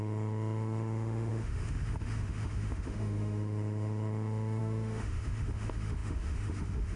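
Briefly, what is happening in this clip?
1969 Alfa Romeo Spider 1750's twin-cam four-cylinder engine running through an Alfaholics sports exhaust while driving.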